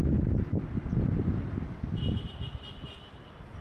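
Low rumbling wind and handling noise on a phone microphone, loudest in the first second and a half, with a single knock about three-quarters of a second in. A faint, high, steady tone sounds for about a second just past the middle.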